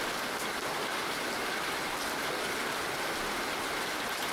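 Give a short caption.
Steady rain falling: an even hiss of many drops, with single drop ticks scattered through it.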